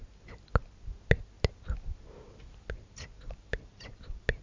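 Close-mic ASMR mouth sounds: a string of sharp, wet mouth clicks, irregular at about two to three a second, with a faint breathy whisper about halfway through.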